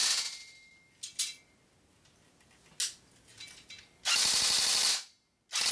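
JG AKS-74U electric blowback airsoft gun cycling on full auto: the motor-driven gearbox rattling out rapid shots, with the blowback bolt clacking back and forth in the receiver with each one. A short burst at the start, a second about four seconds in, and a long burst from about five and a half seconds in, with a few light clicks between.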